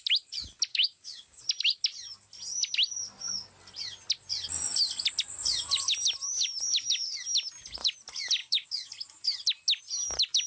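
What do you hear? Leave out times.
Ciblek (bar-winged prinia) singing a fast, nearly continuous chatter of high, downward-slurred chirps, with a few soft knocks in between.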